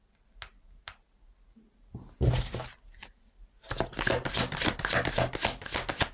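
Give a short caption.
A deck of tarot cards being shuffled by hand. Two faint clicks come first.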